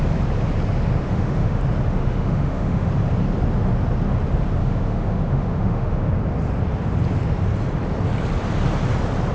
Ploumanach beach - Ploumanac'h beach at Night
La plage de Ploumanac'h la nuit, la vagues sont douces ici mais plus loin la mer est agitée.
Ploumanach beach at Night, soft waves and heavy rumble from the sea & wind.
/Oktava mk012 ORTF & SD mixpre & Zoom h4n
Perros-Guirec, France